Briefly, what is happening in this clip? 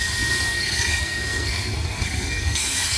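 Loaded freight coal cars of a CSX coal train rolling past with a steady low rumble.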